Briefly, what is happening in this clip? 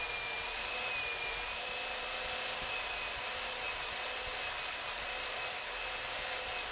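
Handheld belt sander running steadily, sanding pallet-wood coaster blanks smooth: a continuous motor whine over sanding noise, its pitch wavering slightly.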